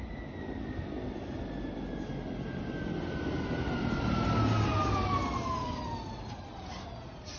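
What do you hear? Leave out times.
Heavy truck or tractor engine running and driving, swelling in loudness.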